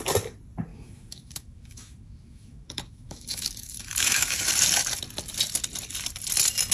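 A pile of metal costume jewelry clinking and rattling as a hand rummages through it: a few light clicks at first, then from about halfway a busier jangle of pieces sliding and knocking against each other, with one sharper clink near the end.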